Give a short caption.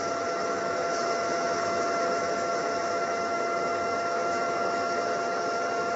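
Steady electrical hum and hiss with a faint constant whine, unchanging throughout.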